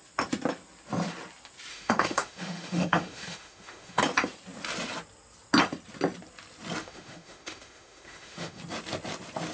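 Gloved hands scraping and clearing loose cement rubble and brick fragments inside the firebox of a brick-and-cement stove. The result is irregular scrapes and knocks of gritty debris, with the loudest coming about three and a half to five and a half seconds in.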